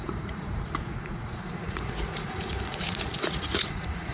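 A camping cook kit being handled: a mesh stuff sack rustling as a small pot is pulled from it, with light clicks and one sharp click near the end. Right at the end a bird starts a run of quick falling chirps.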